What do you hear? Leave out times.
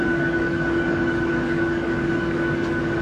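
Jet airliner's turbofan engines running steadily at taxi power, heard inside the cabin as a constant hum with a high whine and a lower drone over it.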